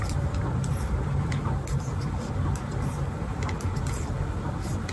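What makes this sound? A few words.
knitting needles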